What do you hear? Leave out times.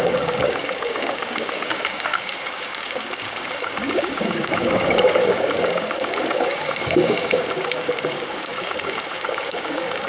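Scuba diver breathing through a regulator underwater.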